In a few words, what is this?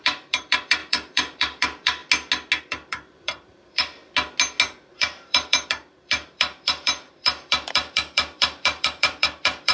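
slag chipping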